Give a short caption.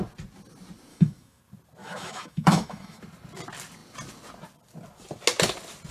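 Hands handling and opening a shrink-wrapped cardboard trading-card hobby box: scattered faint taps, knocks and rustles.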